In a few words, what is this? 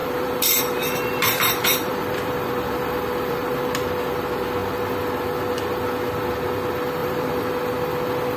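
spoon and bowl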